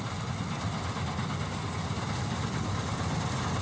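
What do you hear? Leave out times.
Gurdial 651 self-propelled combine harvester running under load while cutting and threshing soybeans: its diesel engine and threshing machinery make a steady mechanical noise.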